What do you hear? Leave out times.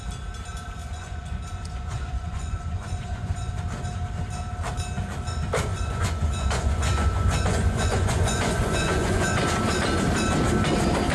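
A diesel-led train of cabooses, coaches and freight cars passing close by on jointed rail.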